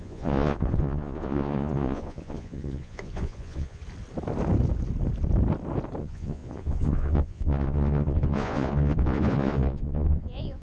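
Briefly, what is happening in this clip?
Wind buffeting a GoPro Session's microphone.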